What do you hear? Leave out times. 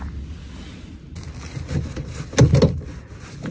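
Handling knocks and clatter: a loud knock as a hatch lid in the boat deck is opened, and later a plastic and metal clatter as a battery charger's clamp is clipped onto a battery terminal.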